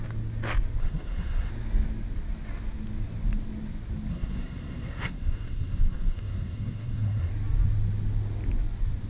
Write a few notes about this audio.
sitting with binaural mics on a hill top looking at the village, a little of moving around